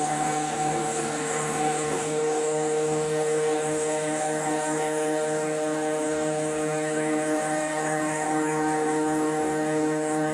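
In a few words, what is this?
planer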